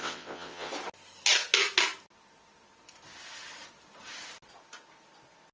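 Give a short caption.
Handling sounds of a wooden drawing board and a clamp mount being set up: a paper pad rubbing and sliding on the board, with scattered knocks and clicks.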